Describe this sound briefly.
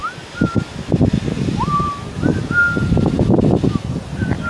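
A person whistling a tune in short held notes with small upward slides, over irregular knocks and thumps.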